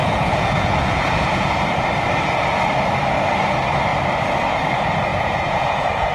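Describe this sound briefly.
Preserved LMS Jubilee three-cylinder steam locomotive 45562 'Alberta' working a train of coaches past.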